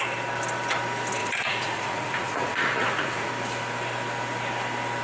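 Steady hum of room ventilation and equipment with a faint high tone, under a few light clicks and taps as hardware and a small hand tool are handled.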